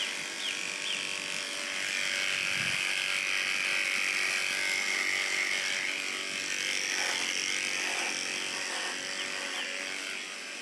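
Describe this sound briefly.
Electric horse clippers running with a steady buzz as they shear a horse's coat.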